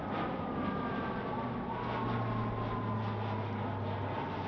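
Turboprop military transport plane flying past overhead. A steady engine drone carries a propeller whine that slowly falls in pitch as the plane passes.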